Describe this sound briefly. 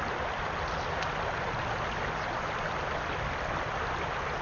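Shallow river water flowing steadily over stones, a constant rush and ripple.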